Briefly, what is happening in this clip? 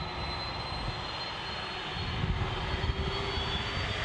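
Boeing 767-300ER jet takeoff on General Electric CF6 turbofans. First a steady jet roar that slowly fades as the airliner climbs away.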